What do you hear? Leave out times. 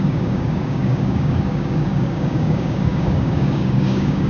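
Steady low hum and rumble of an R142 subway car, heard from inside the car.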